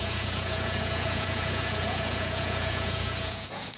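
A steady engine-like rumble with a hiss over it and a faint steady tone. It cuts off abruptly near the end.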